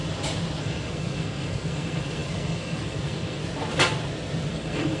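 Steady low background hum with a few short clicks, the clearest about four seconds in, as a hand works over a steel pot of rice.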